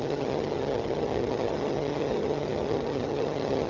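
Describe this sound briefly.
Steady engine and airflow noise on the flight deck of a Boeing 737 rolling on the runway.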